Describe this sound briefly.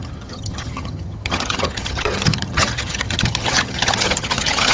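Crisp chocolate ice-cream cone being bitten and chewed with scattered crunches.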